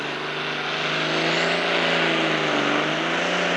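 Turbocharged diesel engine of a Pro Stock John Deere pulling tractor running flat out under load down the track. It grows louder over the first second or so, then holds steady, its pitch wavering slightly as the sled bears down.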